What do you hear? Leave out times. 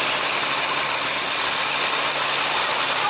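An engine running steadily at an even speed, a constant low hum under a broad hiss.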